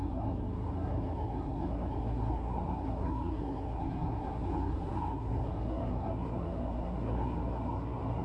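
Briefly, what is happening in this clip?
Can-Am Outlander 800 XT ATV's V-twin engine running at a steady cruise through an HMF Swamp XL slip-on exhaust, its pitch rising a little and settling back.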